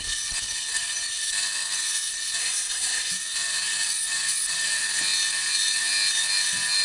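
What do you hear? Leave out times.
Four light taps.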